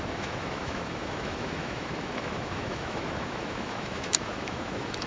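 Steady hiss of a quiet hall, with one sharp short click a little past three and a half seconds in and a quick double click near the end.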